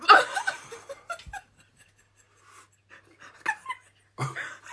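A person panting and gasping, with short pained vocal outbursts, from the burning heat of an extremely hot chili chip. The loudest outburst comes about a third of a second in, with shorter ones a few seconds later.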